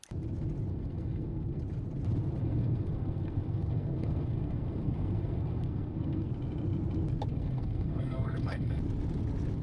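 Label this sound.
car interior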